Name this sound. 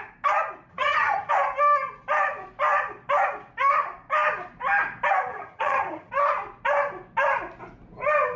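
dog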